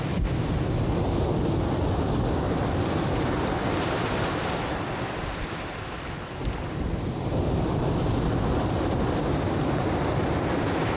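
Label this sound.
ocean waves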